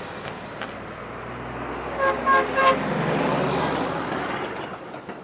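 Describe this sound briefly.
Heavy diesel truck engine running.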